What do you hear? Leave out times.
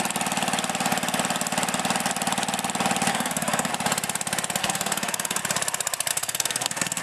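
Sears Suburban garden tractor engine running steadily under load while its front blade pushes dirt, the note dipping briefly a few times.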